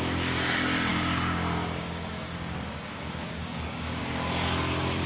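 An engine running steadily in the background with a low droning hum, swelling about half a second in and again around four and a half seconds in.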